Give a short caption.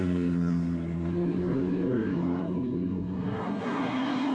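Lada rally car engines revving hard, the pitch climbing and dropping over and over with gear changes and lifts off the throttle as the cars accelerate and slide past.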